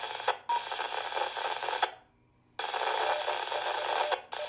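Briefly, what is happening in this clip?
Handheld 2-meter FM ham radio receiving a weak repeater signal.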